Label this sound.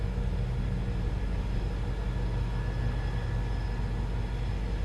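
diesel locomotive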